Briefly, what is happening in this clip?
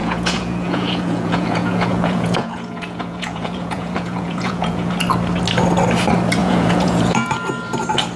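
Chopsticks and a spoon clicking and clinking against stainless steel bowls and dishes while eating.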